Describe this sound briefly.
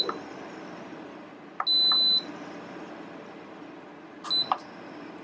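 Instant Pot Duo control panel beeping as its buttons are pressed.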